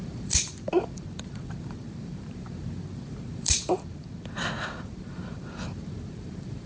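Safari dog nail clipper snipping through a dog's nail: sharp snaps a few seconds apart, two in the middle and a third at the very end, each followed by a small softer click as the blades reopen.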